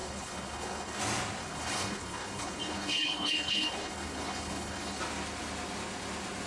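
1948 Ford Prefect's 1172cc sidevalve engine idling steadily, with three short toots of a car horn a little over two and a half seconds in.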